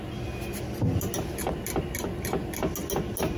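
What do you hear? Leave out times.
Spoon clicking against a bowl while chocolate ganache is stirred: a couple of soft knocks.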